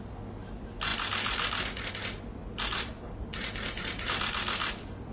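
Press photographers' camera shutters firing in rapid continuous bursts, three runs of fast clicking: one of over a second starting about a second in, a short one around three seconds, and another of about a second just after.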